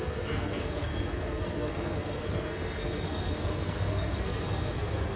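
Steady low rumble of city street traffic, with a few faint tones running through it.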